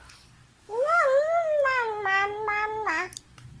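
A baby's long, high-pitched vocalizing call, starting about a second in and lasting a little over two seconds, rising slightly and then gliding slowly down in pitch with a few small breaks.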